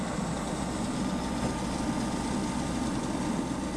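Fuel pouring from a high-flow dock hose nozzle into a boat's deck fuel filler: a steady rushing noise over a low hum.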